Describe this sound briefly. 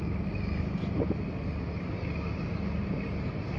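Boat engines running with a steady low drone, with wind buffeting the microphone.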